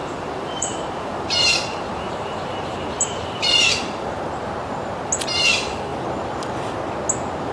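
A songbird singing short, rapid phrases about every two seconds, with a few brief high chirps between them, over a steady hush of outdoor background noise.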